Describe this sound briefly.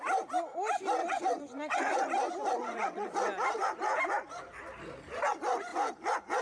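Many dogs barking at once in an unbroken, overlapping chorus.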